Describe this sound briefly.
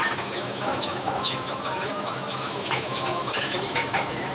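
Sliced vegetables sizzling in a hot wok while a metal ladle stirs and scrapes them, with frequent sharp clinks of the ladle against the wok.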